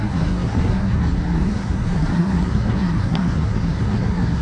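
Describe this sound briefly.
Steady rushing wind on a bicycle-mounted action camera's microphone while riding along, with the low rumble of the tyres rolling on the road beneath it.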